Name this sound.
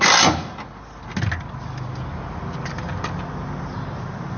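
impact wrench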